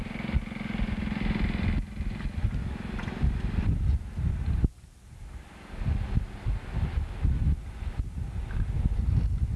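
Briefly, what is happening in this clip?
A distant engine running steadily, its hum swelling and fading in level, with rumble on the microphone.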